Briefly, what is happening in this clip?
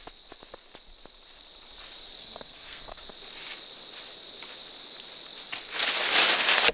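Irregular crunching steps in dry fallen leaves, over a steady high-pitched tone.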